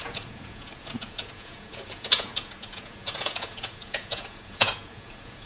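Typing on a computer keyboard: a faint, irregular run of key clicks, with two harder strikes about two and four and a half seconds in.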